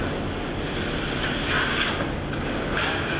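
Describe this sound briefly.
Steel trowel scraping and spreading wet lime-and-cement base-coat plaster over metal lath.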